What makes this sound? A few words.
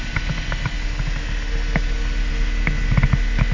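person climbing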